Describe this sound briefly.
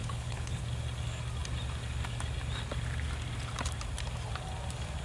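Steady low rumble with scattered small clicks and crackles from a charcoal fire under a spit-roasting whole pig.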